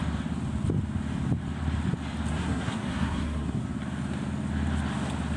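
An engine running steadily at a constant speed, with a couple of short knocks about a second or two in.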